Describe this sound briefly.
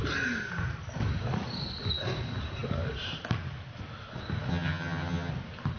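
A basketball bouncing again and again on an indoor court floor during a one-on-one game, with men talking over it.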